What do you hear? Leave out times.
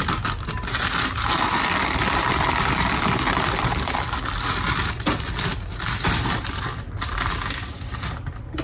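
Crinkling and rustling of a plastic zip-top bag as blueberries are poured from it into a glass mixing bowl.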